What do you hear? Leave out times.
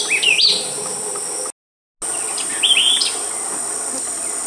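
Wild songbirds calling.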